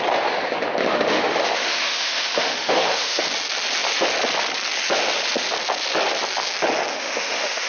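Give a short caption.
Fireworks going off in many places at once: a dense, near-continuous crackle with overlapping bangs and no break.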